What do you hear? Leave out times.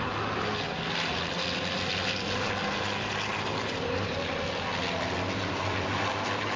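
Racing trucks' big turbo-diesel engines running hard around a race circuit, with a steady heavy drone and tyre and wind hiss. The engine note rises and falls as the trucks accelerate and pass.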